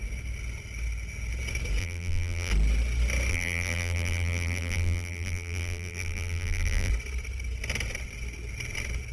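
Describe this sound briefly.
Vintage snowmobile engine running continuously under way, its level swelling and easing a little as the sled rides through the snow.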